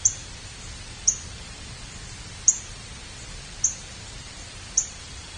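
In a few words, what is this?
bird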